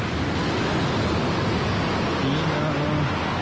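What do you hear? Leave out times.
Sea waves breaking on the shore, a steady, loud rush of surf.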